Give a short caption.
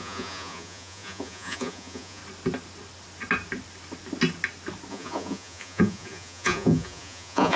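Irregular small clicks and ticks of thin enamelled copper coil wires being bent and pulled out by hand on a washing-machine stator.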